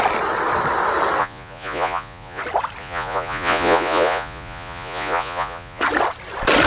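Shallow stream water running over rocks, cut off sharply about a second in by a quieter recording of a killer whale splashing in a show pool: irregular short splashes and bursts of water noise. The stream sound comes back near the end.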